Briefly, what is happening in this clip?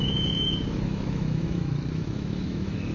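Motorcycle engine running at low speed amid close street traffic, heard from on the moving bike as a steady low rumble.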